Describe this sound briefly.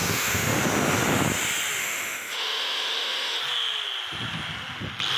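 Angle grinder running with a disc pressed against a steel pliers half held in a vise, its motor pitch wavering as the disc is loaded.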